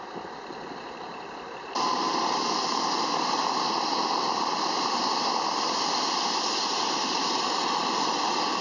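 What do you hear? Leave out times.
Air ambulance helicopter's turbine engines and rotor running on the ground.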